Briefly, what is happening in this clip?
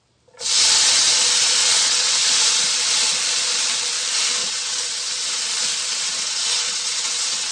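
Boiled cha-soba noodles sizzling as they hit hot sesame oil in an electric griddle pot.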